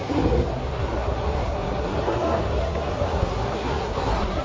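Rough sea surf breaking and washing over rocks, a steady rush of waves that swells briefly about half a second in.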